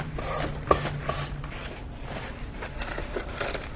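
Paper towel faintly rustling and rubbing as it wipes melted cheese off the ridged non-stick plate of a Hamilton Beach panini press, with a couple of soft clicks.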